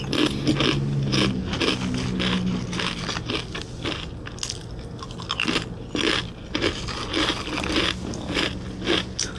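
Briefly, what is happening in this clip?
Close-miked eating of crisp food.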